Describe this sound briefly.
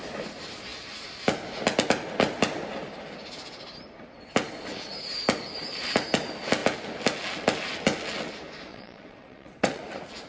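Neighbourhood fireworks going off.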